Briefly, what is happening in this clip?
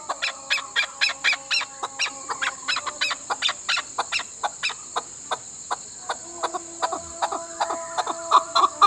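Chukar partridge calling.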